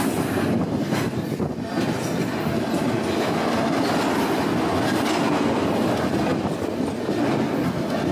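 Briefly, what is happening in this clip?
Double-stack container well cars of a long freight train rolling past close by: a steady rumble and clatter of steel wheels on rail, broken by frequent sharp clicks and clanks.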